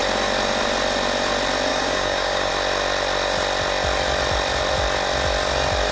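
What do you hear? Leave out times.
Woscher 802D portable tyre inflator running steadily, its small electric air compressor humming evenly as it pumps a car tyre up, with the pressure climbing from about 28 toward 32 PSI late in the inflation.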